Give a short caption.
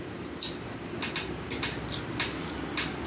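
Eating rice and curry by hand from a steel plate: wet squishing and smacking clicks from fingers mixing the food and from chewing, scattered irregularly over a steady low background hum.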